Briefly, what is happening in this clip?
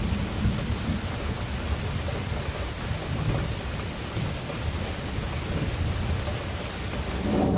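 Thunder rumbling over steady rain.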